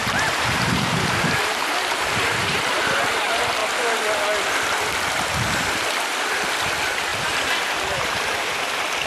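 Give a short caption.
Small mountain stream trickling: a steady, even rush of water, with a few soft low thumps.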